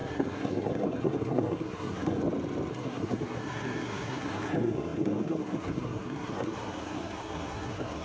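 Small motorbike running steadily while riding along a rough dirt road, with a faint wavering whine over road and wind noise and irregular knocks from the bumps.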